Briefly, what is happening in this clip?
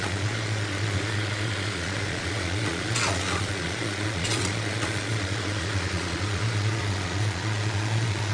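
Metal spoon stirring a thick curry in a metal pot, with a few sharp clicks of the spoon against the pot, over a steady low hum.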